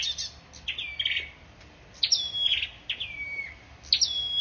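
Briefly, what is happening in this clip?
Caged songbirds singing against each other.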